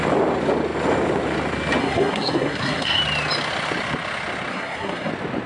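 A tipper truck's diesel engine running with a steady low hum, under a wash of site noise. A sharp bang comes right at the start, then scattered smaller knocks. The low hum stops about halfway through.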